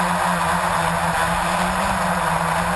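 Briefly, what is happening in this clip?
Blade 350QX quadcopter's brushless motors and propellers running steadily in flight, recorded close by the on-board camera: a loud, steady hum whose pitch wavers slightly as the throttle changes.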